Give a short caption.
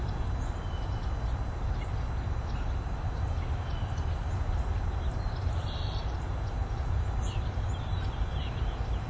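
Steady outdoor low rumble with faint, short bird chirps scattered over it at irregular intervals.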